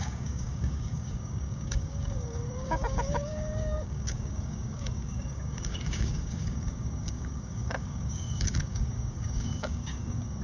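Bantam chickens pecking at a hanging cabbage, sharp taps every second or so, with one low chicken call about two and a half seconds in that rises slightly in pitch over a second and a half.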